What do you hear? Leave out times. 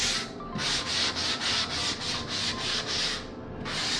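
Hand-held sanding sponge rubbed back and forth over a drywall repair in its final sanding, a scratchy stroke with each pass.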